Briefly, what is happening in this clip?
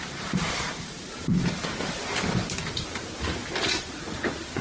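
Knocks and thumps of a door being opened and walked through.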